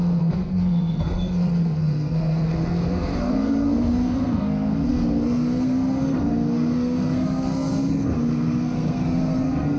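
Rally car engine heard from inside the cabin at speed: revs steady at first, climbing about three seconds in and held high with a few brief dips, dropping back near the end, over constant road and wind noise.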